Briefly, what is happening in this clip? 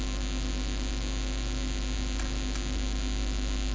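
Steady low electrical mains hum with a constant hiss underneath.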